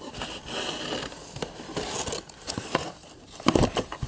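Handling noise as small objects are picked up and moved close to the microphone: irregular rustling and scraping with scattered clicks, and a louder burst of rustle just before the end.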